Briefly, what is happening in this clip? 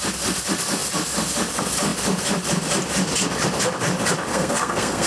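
Steam locomotive C58 239 passing at speed, its quick, even exhaust beats and running gear mixed with the wheels of the coaches clattering along the track.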